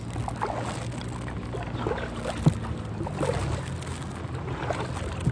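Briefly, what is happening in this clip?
Paddle strokes in calm water from a small coroplast canoe: repeated dips and light splashes, with water dripping off the blade. A faint low hum runs beneath most of it.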